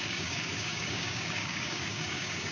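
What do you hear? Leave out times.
Whole tilapia frying in hot oil in a frying pan: a steady sizzle, with a few faint pops.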